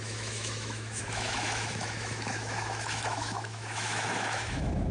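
Soft lapping of small waves on a calm beach with a steady low hum underneath. Near the end a louder rumble of car road noise comes in.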